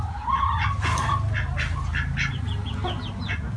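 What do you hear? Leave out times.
Caged chickens clucking and calling in short, irregular notes over a steady low hum.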